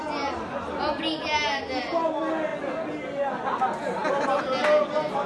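Speech and crowd chatter: a woman's voice at a microphone with people talking around her.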